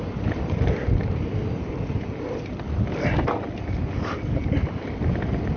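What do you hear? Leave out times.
Wind buffeting the camera microphone over the rumble and rattle of an electric mountain bike rolling fast down dirt singletrack, with a few sharp knocks and clatters from the bike over bumps.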